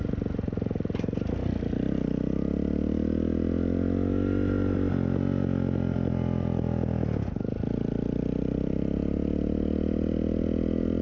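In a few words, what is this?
moped engine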